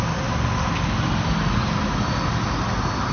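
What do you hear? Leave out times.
Outdoor ambience: a steady low rumble of distant traffic.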